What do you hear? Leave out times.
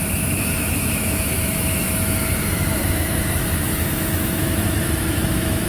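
Steady machinery drone of a working drilling rig floor.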